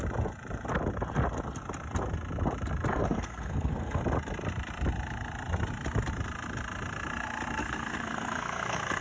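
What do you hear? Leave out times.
Scorpa SY250 trials bike's Yamaha TYZ 250 cc two-stroke single-cylinder engine running.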